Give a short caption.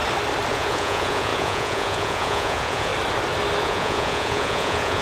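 Shallow creek rushing steadily over rocks.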